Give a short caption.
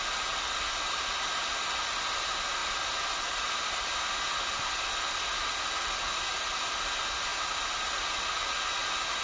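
Electric hot-air gun blowing steadily while heating plastic to melt it, a continuous hiss with a faint whine.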